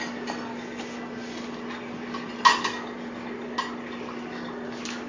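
Plates and dishes in a dishwasher rack clinking as a small dog noses and licks at them from the open door: a few sharp clinks, the loudest about three seconds in, over a steady low hum.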